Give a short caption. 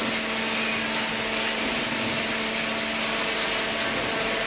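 Horizontal hydraulic cardboard baler running: a loud, steady machine hum and hiss with a few held tones, with no stops or impacts.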